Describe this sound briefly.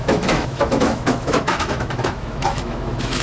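Food-stall work noise: a steady low machine hum under irregular clatter, knocks and rustling from handling the burger press, wrappers and foil bags.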